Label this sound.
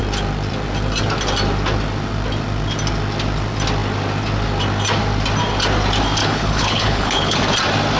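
tractor engine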